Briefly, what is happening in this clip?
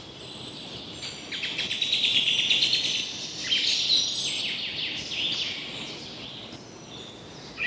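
Birds chirping and calling in overlapping bouts.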